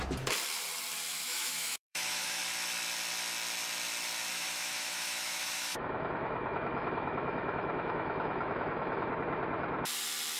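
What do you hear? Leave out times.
Electric jigsaw running steadily as its blade saws through a thick block of linden wood.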